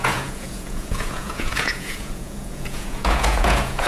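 Light clicks and rustling of board-game cards and cardboard pieces being handled and packed back into their box, with a louder bump of handling a little after three seconds.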